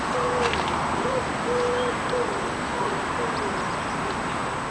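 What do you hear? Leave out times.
A pigeon cooing.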